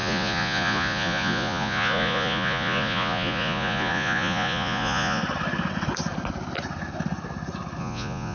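Small engine of a walk-behind self-propelled reaper running steadily under load as it cuts standing wheat, with a fast low pulsing. Two sharp clicks a little past the middle.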